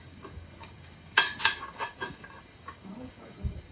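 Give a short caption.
Scattered light clicks and taps of hand work on ceiling fan parts and hardware.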